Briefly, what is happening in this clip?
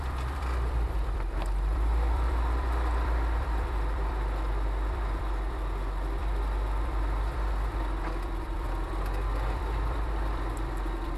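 UAZ off-road vehicle's engine running at low speed as it crawls along a rutted dirt track: a steady drone with a higher whine that wavers in pitch.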